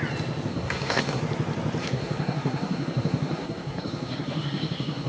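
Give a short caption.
A steady low mechanical hum, like an engine running.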